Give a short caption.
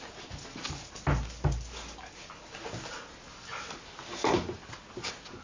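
Dogs moving about in a small tiled room.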